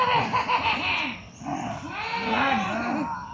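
Wordless human voices crying out in two bursts of about a second and a half each, with a short lull between them.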